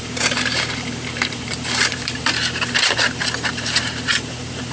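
Cardstock being folded and handled: scattered light rustles and crisp taps as paper flaps of a box are creased and pressed closed, the strongest about three seconds in, over a faint steady hum.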